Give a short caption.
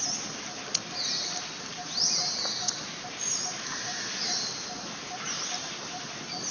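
Birds chirping over soft outdoor background noise.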